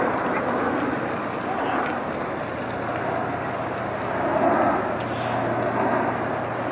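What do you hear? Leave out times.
Diesel engines of the crab boat Fierce Allegiance running with a low, steady hum, mixed with people talking nearby.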